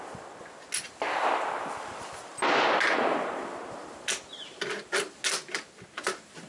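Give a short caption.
Type 99 bolt-action rifle (7.7 mm Arisaka) fired several times.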